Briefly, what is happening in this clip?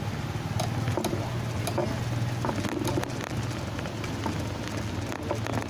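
Small motorcycle engine running steadily at low road speed, a low drone with frequent rattling clicks over it.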